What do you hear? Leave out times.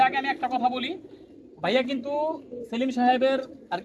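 Domestic pigeons cooing from the loft, heard under men's voices.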